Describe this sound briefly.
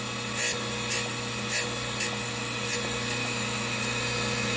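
Surface grinder running with a steady motor hum.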